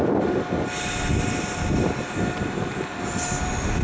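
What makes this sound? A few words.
diesel train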